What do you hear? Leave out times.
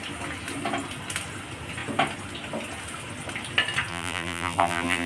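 Battered paneer skewers deep-frying in hot oil: a steady sizzle dotted with frequent sharp pops and crackles.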